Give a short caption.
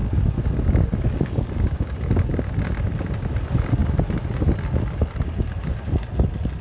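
Wind buffeting the microphone in a steady, gusty low rumble while riding a vehicle along a rough dirt road, with the vehicle's running and road noise underneath.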